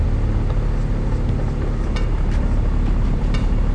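Honda Civic del Sol's four-cylinder engine idling steadily, still warming up, with a few faint clicks about halfway through.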